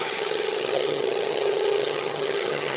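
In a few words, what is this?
engine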